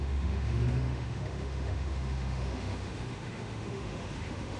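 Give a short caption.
Low, steady rumble of vehicle engines idling and road traffic, with people talking in the background.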